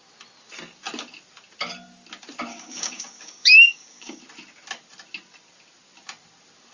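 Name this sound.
finch hybrid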